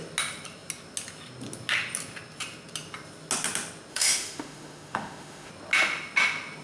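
Irregular clinks and taps of a glass bowl and a ladle against a saucepan as chopped tender coconut is tipped into a pot of payasam and stirred in, with two louder clinks near the end.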